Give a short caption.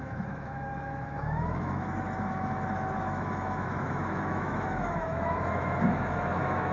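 John Deere utility tractor's diesel engine running under load as it drags a rear box blade through loose clay and sand, with a steady whine that steps up and down in pitch several times as the revs change.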